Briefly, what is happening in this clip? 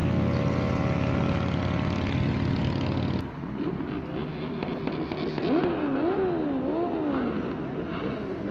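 A procession of motorcycles riding past, their engines running, with the pitch swinging up and down again and again as riders rev.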